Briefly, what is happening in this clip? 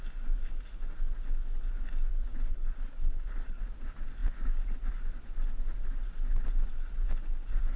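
Wind buffeting an action camera's microphone on a mountain bike riding a dirt forest singletrack, a heavy fluctuating low rumble, with small irregular knocks and rattles from the bike jolting over the ground.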